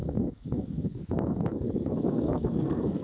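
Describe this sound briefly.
Wind buffeting the microphone.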